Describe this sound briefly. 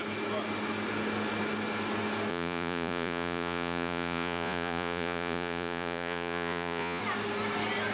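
Olive oil mill machinery running with a loud, steady hum over children's chatter.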